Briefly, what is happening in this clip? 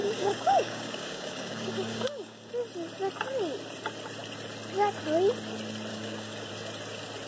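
Footsteps rustling through dry leaf litter over a steady low hum and the wash of a creek.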